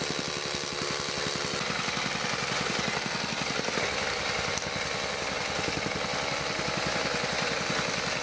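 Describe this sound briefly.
Fermec backhoe loader's diesel engine idling steadily, with people's voices over it.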